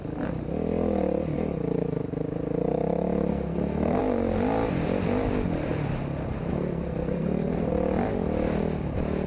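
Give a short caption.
Dirt bike engine running under load, its revs rising and falling again and again as the rider throttles and shifts. Rattles and knocks from the bike come through as it goes over bumps.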